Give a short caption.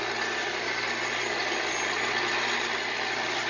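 Vibratory bowl feeder running with a load of metal spikes: a steady low hum from the vibrating drive under a dense, continuous metallic rattle as the spikes chatter against the bowl and its tracks.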